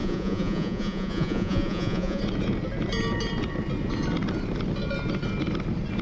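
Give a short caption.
Mountain bike descending a forest trail: wind rushing over the microphone with the tyres rumbling and the bike rattling over rough ground.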